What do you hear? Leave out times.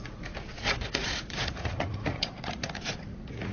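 Light clicks, taps and rustles of hard plastic being handled: a clear plastic packaging tray and the toy's parts, scattered irregularly.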